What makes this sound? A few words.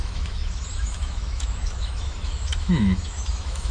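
ambient noise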